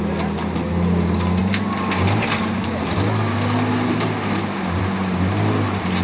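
Dodge WWII weapons carrier's flathead six engine running under load, climbing a rutted dirt track, its pitch dipping and rising a few times as the throttle changes. Scattered sharp clicks and knocks over it.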